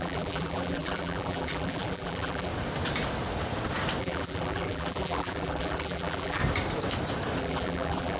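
Rain falling, heard as a steady hiss with many small, irregular ticks of drops hitting nearby surfaces.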